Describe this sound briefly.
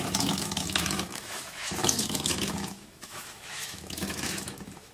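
Grated raw potato being squeezed by hand in a metal sieve over a bowl, with potato water running and dripping into the bowl in several bursts. The water is being pressed out so the potato pancakes fry crisp.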